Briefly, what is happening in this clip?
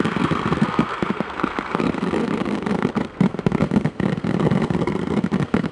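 Fireworks going off.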